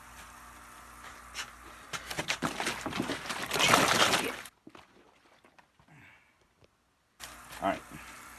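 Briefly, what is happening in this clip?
Plastic bottles and containers knocking against a wooden workbench as they are handled and set down, a few sharp knocks.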